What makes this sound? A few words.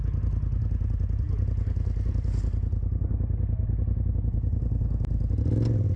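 buggy engine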